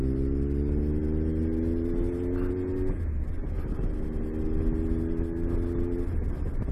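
Triumph Tiger 1200's three-cylinder engine pulling under way, its note climbing steadily, breaking off for a gear change about three seconds in, then climbing again before the throttle eases off near the end, over a steady low rumble.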